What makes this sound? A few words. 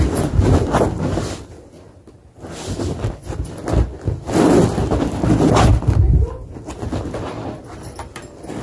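bedding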